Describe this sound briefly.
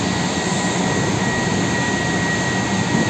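Steady distant vehicle rumble.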